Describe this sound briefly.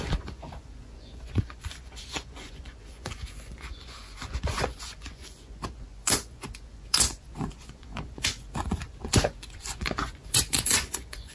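Plastic packaging of a Rainbocorns Puppycorn Surprise toy capsule being handled and peeled open by hand: scattered clicks and crinkles, with a few longer tearing stretches.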